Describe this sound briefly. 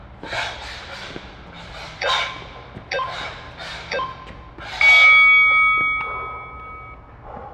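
A boxer's sharp hissing exhalations with each punch while shadowboxing.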